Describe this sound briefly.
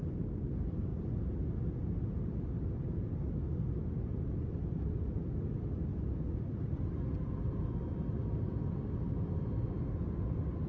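Steady cabin noise inside an Airbus A321 in flight: a low rumble of airflow and engines.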